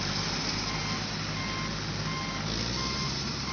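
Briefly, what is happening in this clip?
Heavy vehicle's diesel engine running.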